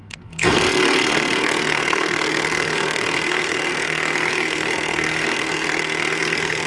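A power tool running steadily for about seven seconds, driving home bolts that were first started by hand. It starts about half a second in and cuts off suddenly just before the end.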